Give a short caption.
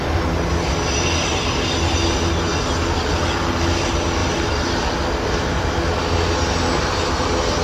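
A long train of iron-ore hopper cars rolling steadily through a curve, a continuous heavy rumble.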